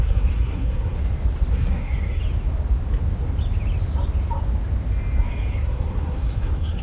Stereo recording in a farm on iPhone SE with Zoom iQ5 and HandyRec. App.